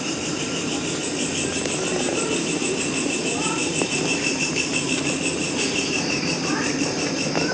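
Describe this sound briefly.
Insects trilling steadily in a fast, finely pulsed high-pitched chorus.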